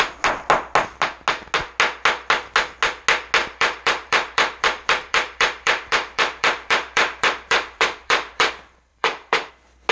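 Steel claw hammer pounding a plant through a paper towel onto paper over a cutting mat, a steady run of hard blows about four a second, with a short break about three quarters of the way through before the blows resume. The pounding crushes the leaves and stem so their pigment prints onto the paper.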